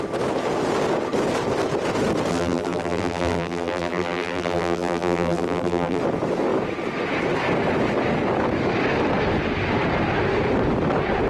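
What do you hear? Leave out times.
Strong gusty wind buffeting the microphone, with the jet engines of an Airbus A320neo on landing approach underneath.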